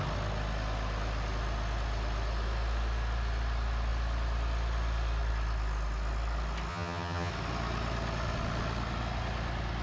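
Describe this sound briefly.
International 686 tractor engine running steadily while the tractor is driven.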